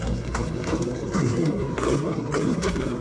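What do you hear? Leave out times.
Water churning and slapping against the pontoon in the prop wash of a 46 lb-thrust electric trolling motor running in reverse, with frequent small splashes.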